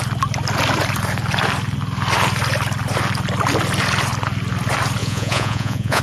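A steady low mechanical hum, with faint scattered crunches of footsteps on shelly sand.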